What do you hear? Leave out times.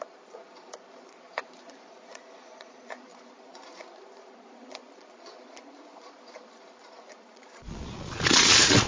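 Hands squeezing and kneading slime, with a long run of dense crackling and popping. Before it is a quiet stretch of faint clicks; after it come only scattered single pops as fluffy slime is pressed.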